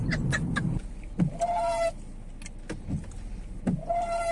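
Car driving on a wet, flooded road, heard from inside the cabin: a low road rumble that drops away about a second in. It is followed by scattered clicks and two short steady tones about two and a half seconds apart.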